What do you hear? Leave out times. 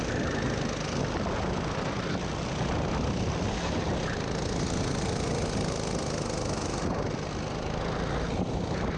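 Racing go-kart's single-cylinder engine running hard at race speed, heard from the driver's seat, with wind rushing over the microphone.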